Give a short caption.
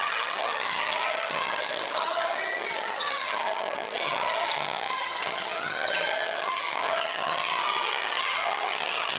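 A basketball bouncing repeatedly on a hardwood gym floor during live play, with shouting voices over it, in a large gymnasium.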